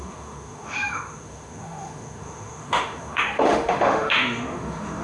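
Pool shot: the cue tip clicks against the cue ball, followed by a quick run of sharp clicks as the billiard balls collide and knock off the cushions, about two and a half to four seconds in.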